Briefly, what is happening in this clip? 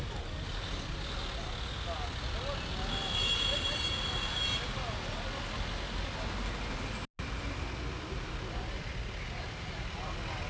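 A group of motorcycles running at a roadside, a low steady rumble throughout.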